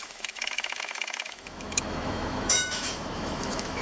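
A quick run of knife knocks on a cutting board for about a second and a half, then a steady hiss with a brief high ring a little past the middle.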